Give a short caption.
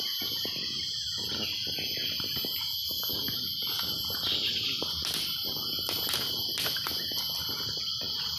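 A steady, high-pitched chorus of insects runs throughout.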